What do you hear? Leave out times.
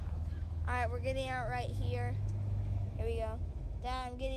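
Steady low rumble of a car heard from inside the cabin, with a voice making short wordless sounds over it several times.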